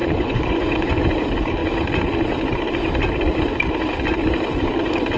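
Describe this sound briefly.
Riding noise from a bicycle on the road: wind buffets the microphone over a steady hum.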